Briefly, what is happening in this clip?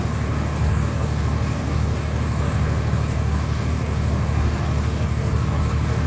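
Hydraulic scrap car baler and grapple loader running with a steady low machine hum.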